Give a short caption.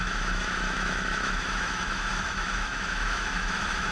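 BMW GS dual-sport motorcycle engine running at road speed, with wind rushing over the onboard camera's microphone.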